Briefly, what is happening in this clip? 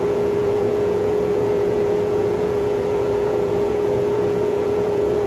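A 2.5-horsepower Laguna 14BX bandsaw runs with a steady hum while resawing plum wood.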